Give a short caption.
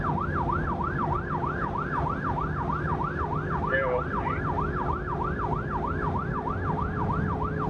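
Fire truck siren in a rapid yelp.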